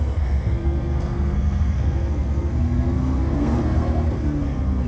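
A truck engine running close by, with a loud, steady deep rumble.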